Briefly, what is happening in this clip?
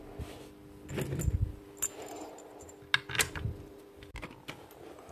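Scattered light clicks, taps and rattles of metal parts as a Rotabroach Commando 40 magnetic drill's motor unit, slide and feed handle are handled during reassembly.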